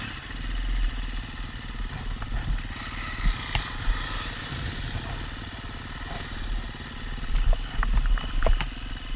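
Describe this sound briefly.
KTM enduro dirt bike's single-cylinder engine running as it rides a rough grassy trail, over a strong low rumble, with occasional knocks and rattles from the bike over bumps.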